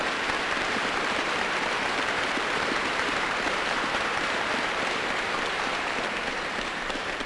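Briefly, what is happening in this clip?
Audience applauding.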